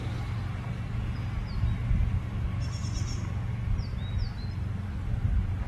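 Small birds chirping a few short calls, with a brief high trill midway, over a low steady rumble of outdoor background noise; a few sharp clicks come near the end.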